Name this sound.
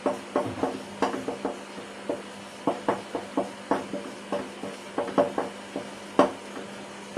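marker pen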